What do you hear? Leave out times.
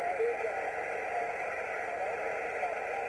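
Yaesu HF transceiver on the 20-metre band receiving through its speaker: a steady hiss of band noise, with a faint, garbled single-sideband voice warbling under the static.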